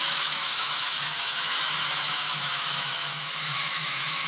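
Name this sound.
angle grinder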